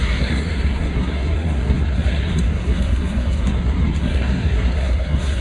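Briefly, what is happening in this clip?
Semi truck's diesel engine idling, a steady low rumble heard from inside the cab.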